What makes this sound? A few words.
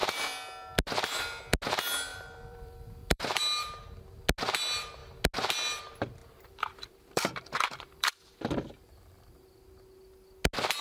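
rifle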